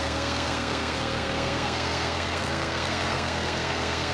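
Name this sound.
string trimmer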